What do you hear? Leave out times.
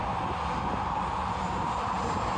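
Jet engines of an easyJet Airbus A320-family airliner spooling up for takeoff.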